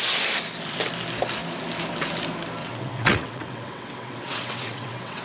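Plastic food containers being handled and set into a refrigerator: a burst of rustling at the start, then a low hum and one sharp knock about three seconds in.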